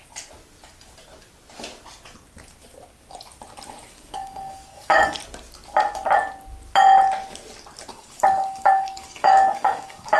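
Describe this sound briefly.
A dog eating raw food from a glass bowl.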